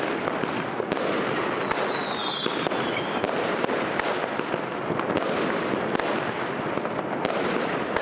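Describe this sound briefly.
A dense, continuous barrage of fireworks: many overlapping bangs and crackles from aerial shells and firecrackers.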